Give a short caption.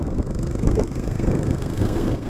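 Wind buffeting the microphone of a moving motorcycle, with engine and road noise beneath.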